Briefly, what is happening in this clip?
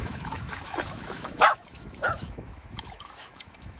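Dogs moving about at the water's edge.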